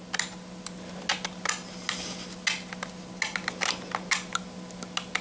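Small hardware being worked by hand: scattered irregular clicks and taps as nylon lock nuts are fitted onto the battery-tray screws under an RC truck chassis. A faint steady hum lies underneath.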